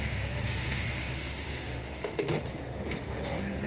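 Steady hiss of food cooking in covered pans on an electric stove, with a few light clicks of lids or utensils about halfway through.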